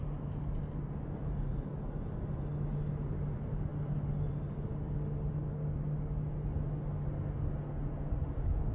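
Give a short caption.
Heavy diesel earthmoving machinery, a tracked excavator and articulated dump trucks, running steadily while sand is loaded, heard as a low, even engine drone.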